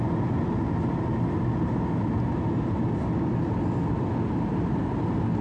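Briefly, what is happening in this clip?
Boeing 737 cabin noise on descent: a steady rumble of engine and airflow with a thin steady whine over it, unchanging throughout.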